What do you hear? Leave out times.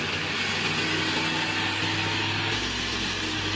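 Heavy logging truck's diesel engine running steadily.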